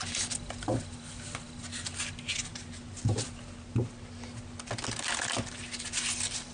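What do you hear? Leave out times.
A deck of tarot cards being shuffled by hand.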